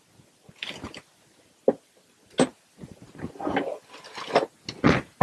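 Sporadic crinkling and sharp clicks from handling, with irregular gaps between them; the loudest click comes a little after four and a half seconds in.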